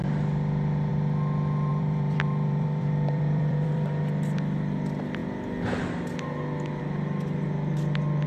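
Heavy truck's diesel engine idling, a steady low hum, with a few light clicks and a brief rush of noise about five and a half seconds in.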